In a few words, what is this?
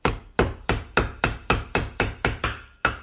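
hammer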